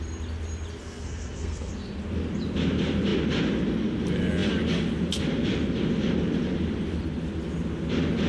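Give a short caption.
Mercruiser 7.4 L big-block V8 inboard engine of a Sea Ray Sundancer cruiser running steadily at low canal speed, a constant low hum.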